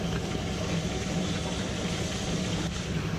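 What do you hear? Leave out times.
Electric stone wet grinder running steadily, its steel drum turning under a stone roller as it grinds a jaggery and pearl millet mix: a continuous mechanical noise with a low hum.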